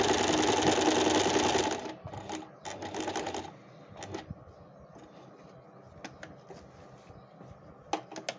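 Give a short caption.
Usha Stitch Magic electric sewing machine running a dense decorative embroidery stitch, in stop-start spells.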